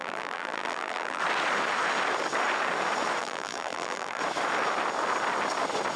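Boeing C-17 Globemaster III's four Pratt & Whitney F117 turbofan engines running, a steady even rushing jet noise that holds level throughout.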